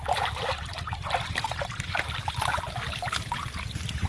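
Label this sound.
dripping water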